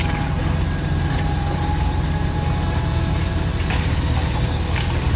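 A Toyota LandCruiser four-wheel drive's engine running at low revs as it crawls down a muddy bank into a shallow crossing. It grows louder near the end as the vehicle passes close by.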